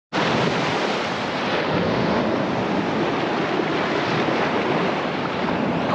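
Ocean surf washing against a rocky shore: a loud, steady rush of wave noise with no pitch or rhythm.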